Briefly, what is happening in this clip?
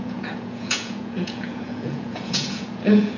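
A person eating chicken wings: a handful of short clicks and wet smacks from chewing and handling the food.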